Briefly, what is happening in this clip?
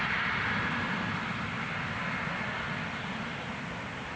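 Airliner's jet engines: a loud, steady rush with a faint high whine.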